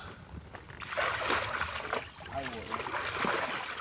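A horse's foreleg pawing and splashing in belly-deep pond water, with irregular splashes and sloshing starting about a second in. Pawing like this is a horse feeling for the bottom, because it cannot judge the water's depth by sight.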